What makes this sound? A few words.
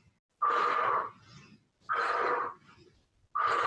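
breathing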